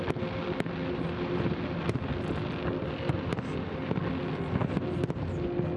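Fireworks display: aerial shells bursting in an irregular string of about a dozen sharp bangs, over a continuous loud hum.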